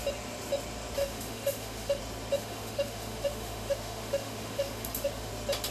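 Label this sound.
patient monitor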